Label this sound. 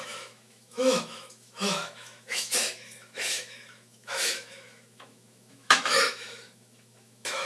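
water splash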